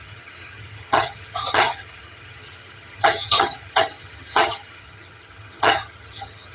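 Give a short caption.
Hand kneading stiff maida dough in a bowl: about ten sharp, irregularly spaced knocks and clinks as the hand presses the dough against the bowl.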